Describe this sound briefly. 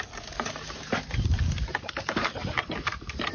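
Chickens clucking, with scattered knocks and clatter from handling the wooden coop and its door.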